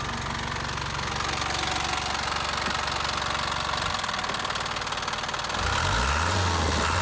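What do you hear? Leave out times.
Hino Dutro truck's diesel engine idling steadily.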